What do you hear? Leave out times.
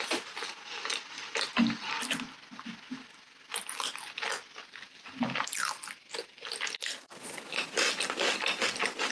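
Close-miked chewing of a powdered-sugar cream donut.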